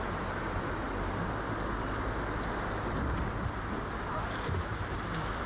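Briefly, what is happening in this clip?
Steady rush of fast whitewater rapids around an inflatable raft, with a low rumble of wind on the microphone.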